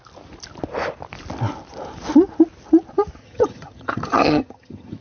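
People eating grapes straight off their plates with no hands, slurping and sucking them up and chewing with full mouths. About halfway through come a few short muffled hums through closed mouths, then a louder breathy burst.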